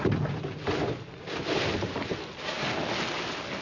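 Plastic bags and cardboard boxes rustling and crinkling as gloved hands rummage through trash, with a few knocks near the start.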